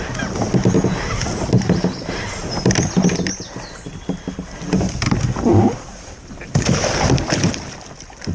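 Sit-on-top kayak knocking and scraping against the branches of a fallen tree as it is forced over it, with a run of irregular sharp knocks.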